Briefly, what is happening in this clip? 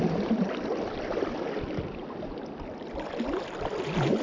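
River current rushing and splashing close by, a steady noisy wash that swells and eases.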